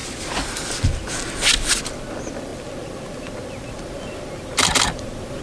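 Canon 5D Mark IV DSLR shutter firing in two short bursts of two frames each, one about one and a half seconds in and a louder one near five seconds in.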